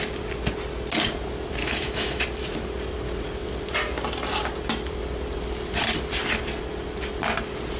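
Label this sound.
tableware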